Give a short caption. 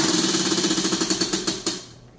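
Prize wheel spinning by hand, its pointer clicking against the pegs around the rim.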